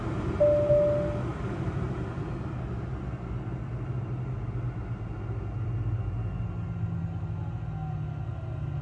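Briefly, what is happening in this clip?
Cirrus Vision Jet's Williams FJ33 turbofan idling steadily, heard from inside the cockpit as a low rumble, left running to dry the engine after a fresh-water compressor rinse.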